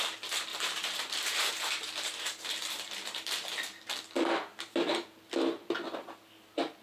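Plastic packaging crinkling as it is handled, followed from about four and a half seconds in by several sharp knocks and clicks of hard plastic parts being picked up and set down.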